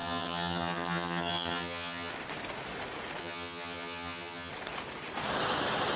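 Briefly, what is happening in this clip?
Heavy rain pouring down, a steady even hiss.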